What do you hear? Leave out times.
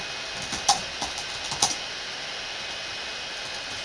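Typing on a computer keyboard: faint, uneven keystroke clicks.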